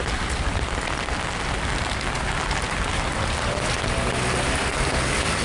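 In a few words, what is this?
stream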